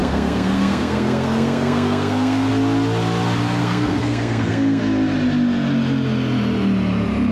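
Twin-turbocharged Ford Mustang GT's 5.0 Coyote V8 making a wide-open-throttle pull on a chassis dyno. The revs climb for about four seconds, then fall away as it lets off, with a high whine dropping in pitch near the end.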